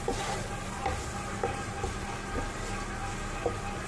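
Spice masala sizzling in hot oil in a non-stick kadai as it is stirred with a spatula, with several sharp knocks and scrapes of the spatula against the pan. It is the bhunai stage, the oil already separated from the masala.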